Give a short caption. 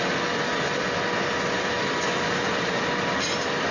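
A power tool's electric motor running steadily.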